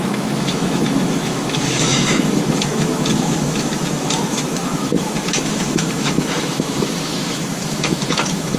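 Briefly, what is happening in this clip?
Irregular clicks and taps of hard plastic as a car's interior trim panel is handled and parts are fitted to it, over a steady background hiss.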